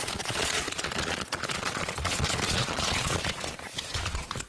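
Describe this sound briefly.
A plastic chip bag crinkling loudly close to the microphone as it is handled.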